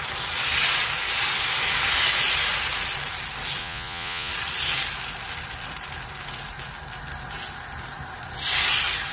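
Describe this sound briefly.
Dosa batter sizzling on a tawa heated at full flame as the back of a ladle spreads it in circles over the pan. The sizzling hiss swells and fades several times.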